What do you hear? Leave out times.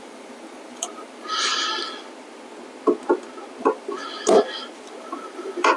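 Hand tools and metal parts clinking inside a DEWALT 735X thickness planer's cutterhead housing during reassembly. There are about half a dozen sharp metallic clicks and knocks.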